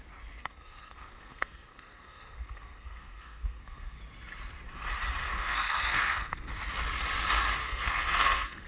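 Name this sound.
skis on snow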